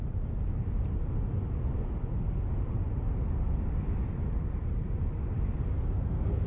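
Wind buffeting the camera's microphone: a steady, loud low rumble with no pitch to it.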